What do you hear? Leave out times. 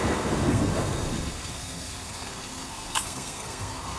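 Thunderstorm.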